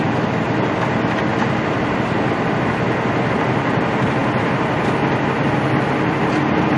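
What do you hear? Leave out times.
Inside a semi truck's cab while driving: a steady drone of the diesel engine and tyres on the road.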